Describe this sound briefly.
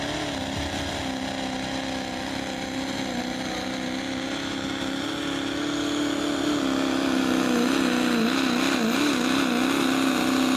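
Turbo-diesel pickup truck engine under full throttle, pulling a weight-transfer sled in a 2.6-inch-turbo-class truck pull.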